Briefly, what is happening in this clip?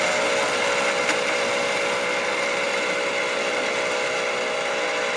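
Electrospinning machine running, a steady hum with a few constant tones over an even hiss, most likely the motor turning the drum collector.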